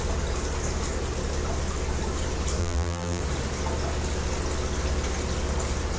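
Large aquarium's filter and water circulation running: steady splashing and trickling of water with a low hum underneath.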